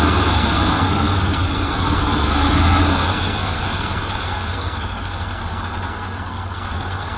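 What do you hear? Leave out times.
Diesel engine of a crawler bulldozer running steadily as it pushes a load of soil. After an abrupt cut, a dump truck's diesel engine idles and swells a couple of times while its bed is raised to tip out earth.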